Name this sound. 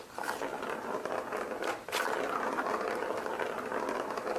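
cat toy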